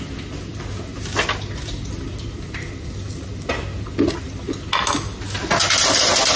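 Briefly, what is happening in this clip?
Roasted peanuts rattling and foil crinkling as a hand rubs and stirs them on a foil-lined baking tray to loosen their skins.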